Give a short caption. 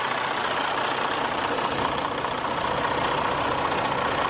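Detroit DD15 inline-six diesel in a Freightliner Cascadia semi truck idling steadily, heard with the hood open.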